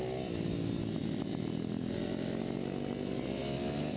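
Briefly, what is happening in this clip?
Pit bike's YX140 single-cylinder engine heard on board at race pace: revving up through the gears and dropping back again and again as the rider accelerates, shifts and brakes for corners.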